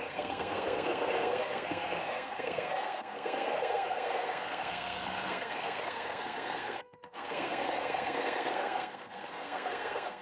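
Craftsman V20 cordless drill driving a step drill bit (unibit) through the car's sheet-metal rear panel, widening a pilot hole. It runs steadily, stops briefly about two-thirds of the way through, then runs again.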